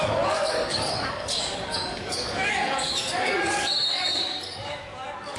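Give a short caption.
Basketball being dribbled on a hardwood gym floor during live play, with players and spectators calling out and talking, all ringing in the hall.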